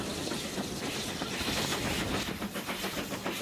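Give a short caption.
Steam-hauled passenger train running along the line, heard from a carriage window: a steady rumble with a regular beat of exhaust chuffs and wheel clicks over the rails.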